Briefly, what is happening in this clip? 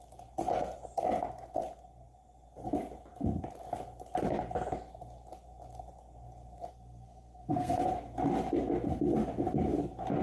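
Plastic wrapping crinkling and a cardboard box rustling as boxed products are lifted out and set down, in irregular bursts with pauses and a few light knocks.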